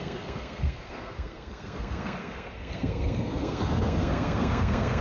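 Waves breaking on a shingle beach, with wind rumbling on the microphone; the surf swells louder about halfway through.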